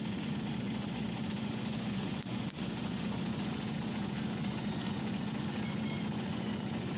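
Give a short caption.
Mini portable washing machine's small electric motor running steadily, turning the wash pulley by a rubber belt, with a steady hum.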